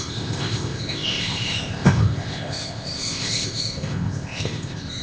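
Small birds chirping and calling, many short high chirps over a steady low hum, with a couple of light knocks about one and a half seconds in and near the end.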